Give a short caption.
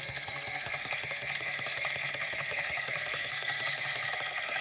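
Georges Carette model 2317 vertical live-steam toy engine running fast under steam: a rapid, even mechanical clatter of exhaust beats and moving parts.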